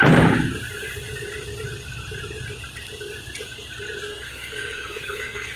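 A single loud slam at the Hitachi excavator's cab about a third of half a second in, dying away within half a second, then a faint steady hum.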